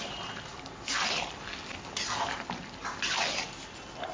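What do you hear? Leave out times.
Spoon or ladle stirring chicken tadka in a cooking pot.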